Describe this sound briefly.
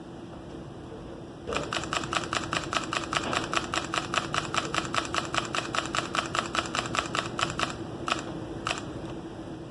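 Fujifilm X-H1's mechanical shutter firing in continuous burst mode.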